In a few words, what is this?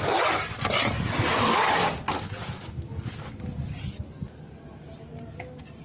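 wooden boards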